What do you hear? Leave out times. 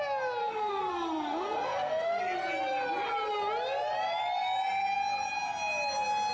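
Sirens of Japanese fire engines pulling out on a call, two or more wailing at once out of step. Each slides down in pitch and back up.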